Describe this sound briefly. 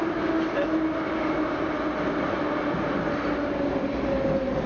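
Metro train heard from inside the carriage: a steady, loud running noise with a motor whine that falls slowly in pitch, as the train slows.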